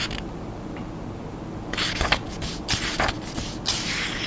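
Book pages being leafed through by hand: a few short papery rustles and swishes, with a pause after the first and a longer rustle near the end.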